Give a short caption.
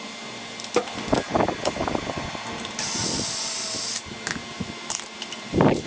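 Makita cordless drill (BHP451) boring pocket holes through a Kreg pocket-hole jig into a 1x4 board, in three bursts.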